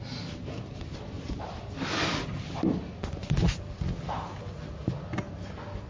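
Handling noise from a hand on the recording phone and tripod: scattered clicks and knocks with some rustling, the loudest a sharp click about two and a half seconds in, followed by a few quicker knocks.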